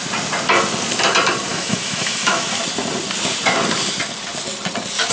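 Ham steaks sizzling on a very hot infrared grill, with a handful of short clinks and scrapes as they are lifted off the grate.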